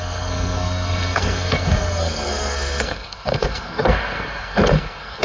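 Electric motor of the 2014 Chevrolet Camaro ZL1 convertible's power soft top humming steadily as the top closes, winding down about two and a half seconds in. It is followed by a few sharp clicks and knocks as the top comes to rest.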